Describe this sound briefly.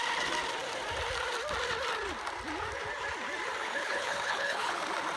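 Several battery-electric radio-control hydroplane race boats running flat out.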